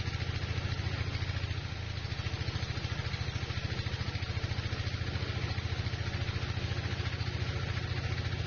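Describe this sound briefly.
Band sawmill cutting through a teak log: a steady machine drone with the hiss of the blade in the wood.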